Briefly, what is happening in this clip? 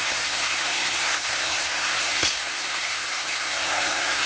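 Ginger-garlic paste and whole spices sizzling in plenty of hot oil in a stainless steel pan, a steady frying hiss as a spatula stirs them.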